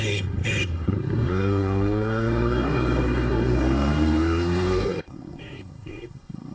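Three short beeps, then a Bajaj Pulsar NS400Z's single-cylinder engine accelerating hard from launch. Its pitch climbs, dips once at an upshift and climbs again, then cuts off abruptly. Two more short beeps follow over a quieter engine.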